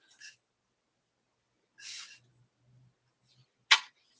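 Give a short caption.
Mostly quiet.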